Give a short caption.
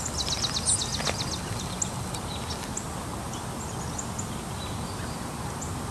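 Songbirds chirping.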